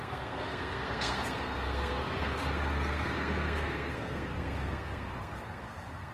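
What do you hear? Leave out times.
A vehicle passes.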